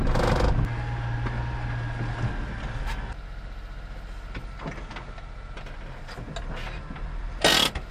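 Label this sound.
truck engine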